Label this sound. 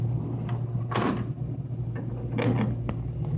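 hum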